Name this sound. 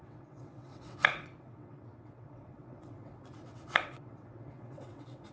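frying food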